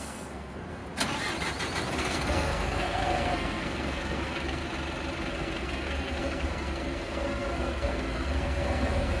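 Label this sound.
bus engine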